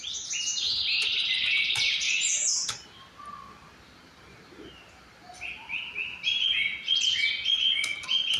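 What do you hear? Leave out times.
A songbird singing.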